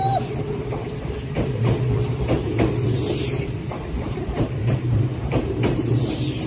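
Kintetsu 26000 series Sakura Liner limited express train running past, its wheels clacking over rail joints over a steady low hum from the running gear. A brief squeal sounds at the very start.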